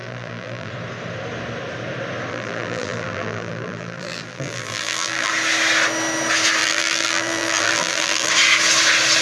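Steady whooshing motor noise, growing louder about four and a half seconds in, when a steady hum joins it.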